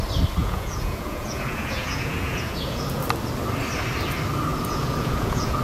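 Low rumble of a Trenitalia Pop electric multiple unit (Alstom Coradia Stream) rolling slowly into a station over curved track. A faint steady whine comes in about halfway and the rumble grows slightly. Birds chirp over it in short, repeated downward calls.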